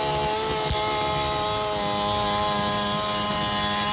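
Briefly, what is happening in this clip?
A chainsaw engine revs up.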